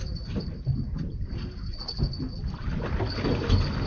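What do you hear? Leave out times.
Wind buffeting the microphone and water slapping against the hull of a drifting boat, with a faint steady high-pitched tone underneath.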